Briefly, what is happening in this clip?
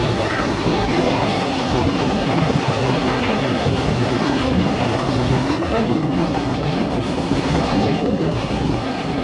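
Container flat wagons of a freight train passing at speed: a steady, loud rumble of steel wheels on rail with a clickety-clack over the rail joints.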